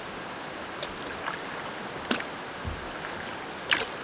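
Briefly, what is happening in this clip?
Solo canoe being paddled on a lake: a few sharp paddle clicks and splashes.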